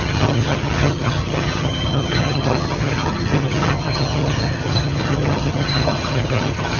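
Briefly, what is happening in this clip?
Hand milking a cow: streams of milk squirting from the teats into a steel bucket of frothy milk, over a steady low hum.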